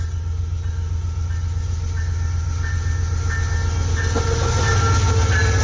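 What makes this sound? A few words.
freight train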